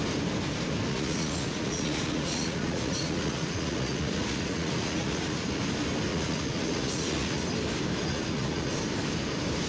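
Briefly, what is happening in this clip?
Long goods train's wagons rolling past close by: a steady rumble of steel wheels on rail, broken by frequent irregular clicks and clanks.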